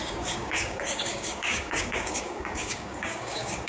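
Chalk writing on a blackboard: a string of about eight sharp taps and short scratchy strokes at irregular spacing.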